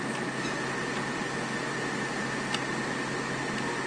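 A steady mechanical hum with a thin high whine over it, and a couple of faint clicks.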